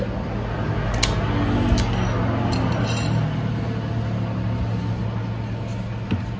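Steady low hum with a few light clinks and taps, about a second and a half to three seconds in.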